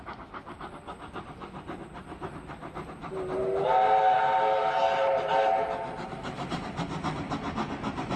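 Steam locomotive 3016, an NSW 30 class engine, approaching with a quick, even beat underneath. About three seconds in, its whistle sounds, sliding up in pitch and then held for about two seconds.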